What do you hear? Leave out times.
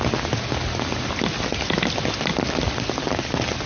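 Heavy rain pouring onto flooded ground and water, a dense patter of many sharp drop hits.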